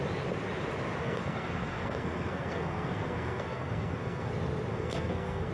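A metal baseball bat hitting a pitched ball once, a sharp crack about five seconds in with a brief faint ring after it. Beneath it is a steady background rumble and a few faint ticks.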